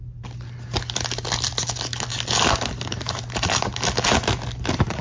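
Foil wrapper of a trading-card pack being torn open by hand, a run of crinkling and ripping lasting about four seconds, loudest about midway.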